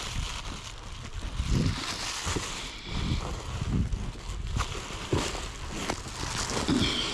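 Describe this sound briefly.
Water lapping and sloshing against a plastic kayak hull, with irregular knocks and scrapes from gear on board.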